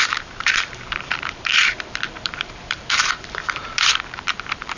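Plastic tower cube puzzle being turned by hand: its layers give irregular clicks and short scraping rasps, with one sharp click about three-quarters of a second in.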